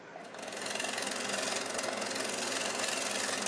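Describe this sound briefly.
Wood lathe running while a turning tool cuts the bottom of a spinning wooden bowl.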